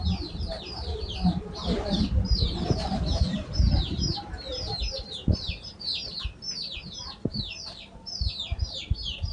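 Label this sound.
birds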